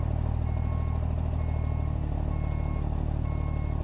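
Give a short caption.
Unmuffled diesel truck engine running steadily while the rig backs up.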